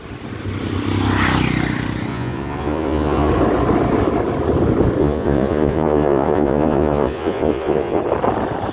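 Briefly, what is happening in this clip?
Wind rushing over the microphone while riding a small motorcycle.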